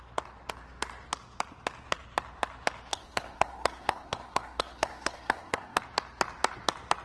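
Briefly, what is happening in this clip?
One person's slow clap.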